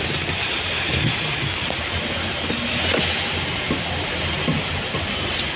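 About half a dozen light, sharp clicks and taps, a second or so apart, as a hand tool works on the fuel pump assembly's mounting in the fuel tank opening. A faint steady hum lies underneath.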